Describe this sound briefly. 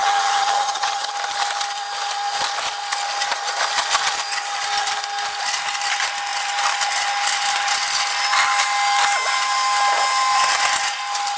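Takeuchi TB290 compact excavator tearing down a wood-framed garage: a steady machine whine under continual cracking and splintering of timber and the crash of falling debris.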